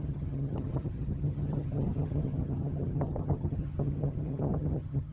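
Wind buffeting the camera's microphone: a gusty low rumble that rises and falls.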